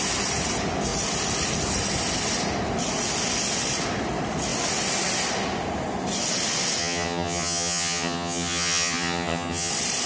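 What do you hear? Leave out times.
Loud, steady factory machinery noise.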